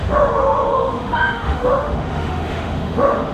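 A dog barking repeatedly, about one bark a second, the first bark longer than the rest.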